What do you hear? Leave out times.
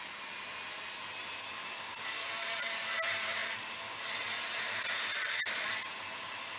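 Die grinder running at high speed with a steady high whine and a grinding hiss as it cuts into a BSA Bantam cylinder barrel, taking the lips out of the transfer and exhaust port edges.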